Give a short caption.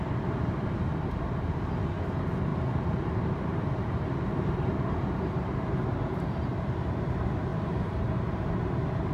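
Steady in-cabin noise of a Honda Civic 1.6 cruising at about 115 km/h on the highway: a low, even rumble of tyres on the road and wind, with the engine's hum underneath, unchanging throughout.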